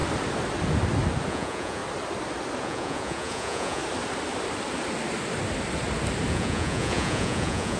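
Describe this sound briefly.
Sea waves breaking and washing up on the beach.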